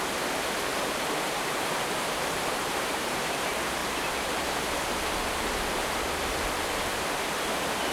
The noise of the river in forest
The sound of the river with boulders. The birds sing in the forest environment.
ambience, bird, river, nature, ambient, birds